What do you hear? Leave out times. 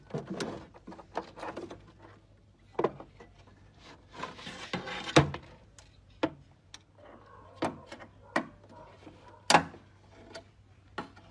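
Irregular sharp clicks, snips and taps with stretches of scraping, as scissors and hands work at a charred plastic liner on a burnt car body panel strewn with loose debris.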